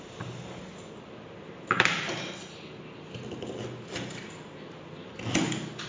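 Kitchen knife slicing a peeled carrot on a plastic cutting board. There are sharp knocks on the board, the loudest about one and a half seconds in and another near the end.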